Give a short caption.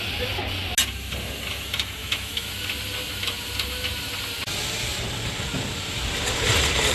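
Workshop room noise: a steady low hum and hiss.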